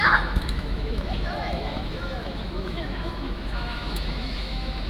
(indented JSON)
{
  "title": "坂里國民小學, Beigan Township - Small village",
  "date": "2014-10-13 15:26:00",
  "description": "next to the school, Traffic Sound, Small village",
  "latitude": "26.22",
  "longitude": "119.97",
  "altitude": "14",
  "timezone": "Asia/Taipei"
}